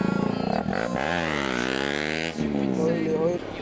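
Motorcycle engine running, its pitch dipping and then climbing again over about a second and a half as the bike pulls away, with rushing wind noise over it. A man speaks briefly near the end.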